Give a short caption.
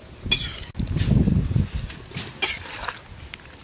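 Steel ladle scooping boiled ash gourd cubes out of a steel kadhai into a steel plate: metal scraping and clinking against the pans.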